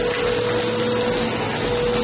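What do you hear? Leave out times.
Upright vacuum cleaner running steadily over a low-pile area rug, its motor holding an even hum over the rush of suction. A few short clicks come through as it passes over crumbs on the rug.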